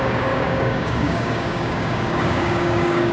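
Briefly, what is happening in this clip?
CNC heavy-duty lathe running.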